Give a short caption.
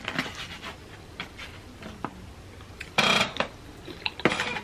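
Plastic fork scraping and clicking in a foam takeout container of nachos.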